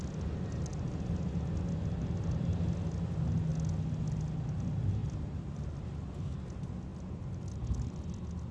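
Engine and road noise inside the cabin of a Kia cee'd GT at track speed, its 1.6-litre turbocharged four-cylinder pulling steadily, a little quieter in the second half.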